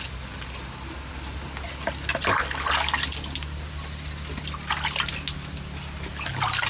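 Water splashing and dripping in several short bursts as hands scoop water from a tub and splash it over a wet dog's coat during a bath.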